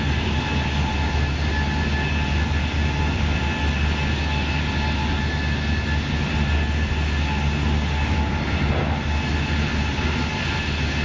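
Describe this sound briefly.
Steady rolling noise of a double-deck regional train at high speed, heard from inside the coach. The low rumble of wheels on rail runs unbroken, with a few steady whining tones above it.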